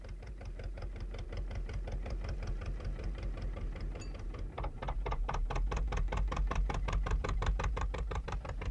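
Small motorboat's engine chugging in rapid, even beats, growing louder about halfway through.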